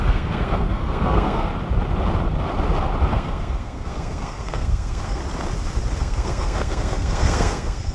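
Wind buffeting a GoPro Fusion's microphones while skiing downhill, a steady low rumble, with the hiss of skis sliding over groomed snow. A brief brighter hiss near the end.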